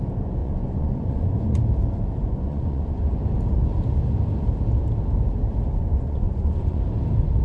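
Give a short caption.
Steady low rumble of a car driving, heard from inside the cabin: tyre and engine noise on a snow-covered road.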